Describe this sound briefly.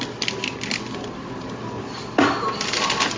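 Small clicks and rattles of a plastic breadcrumb canister being handled and its lid closed.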